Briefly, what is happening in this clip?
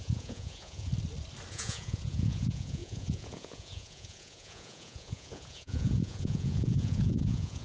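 Scattered knocks, clicks and rattles of a wooden hide box being handled and pulled out of a wire-mesh cage, over an irregular low rumble.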